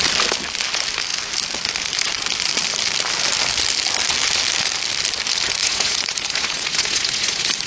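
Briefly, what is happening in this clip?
Freshly lit campfire of birch bark, feather-stick shavings and twigs crackling and hissing as it catches, a dense stream of fine pops, with a few soft low thumps.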